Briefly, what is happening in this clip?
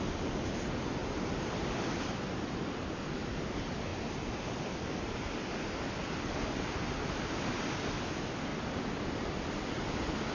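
Ocean surf washing up onto a sandy beach, a steady rush of noise, with wind on the microphone.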